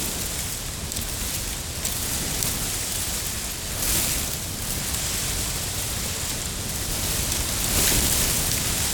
Royal National Park, NSW, Australia - coastal grasslands in the wind. near burning palms.